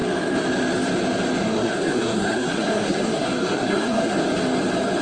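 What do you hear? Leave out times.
Portable cylindrical shop heater running with a steady, unbroken noise and hum.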